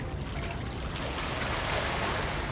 Cianjhen, Kaohsiung - water next to the pier